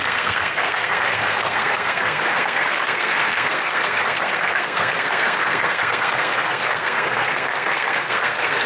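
Audience applauding steadily, a dense wash of many hands clapping with no break.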